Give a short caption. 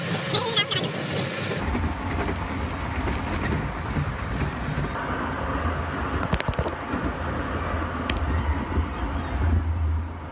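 Steady rumble and clatter of a log flume ride in motion.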